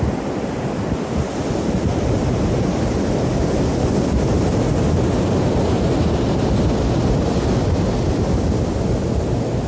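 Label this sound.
ocean waves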